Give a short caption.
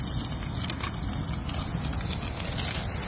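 Campfire crackling steadily, with irregular sharp pops and snaps.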